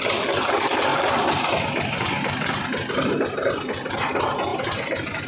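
A 480 tractor's diesel engine (1994 model) running steadily with a rapid, even firing beat, and a louder rush of hiss about half a second in.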